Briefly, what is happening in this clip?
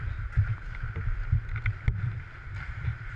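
Ice hockey from a helmet-mounted camera: skate blades scraping and carving the ice, with a steady low rumble on the microphone from the skater's motion. Frequent sharp clacks of stick and puck on the ice and boards.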